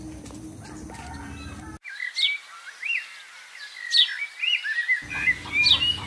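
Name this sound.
bird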